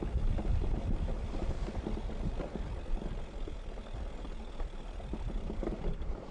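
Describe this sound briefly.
Electric mountain bike rolling over rough ground: tyre noise and a steady run of small rattles and clicks from the bike.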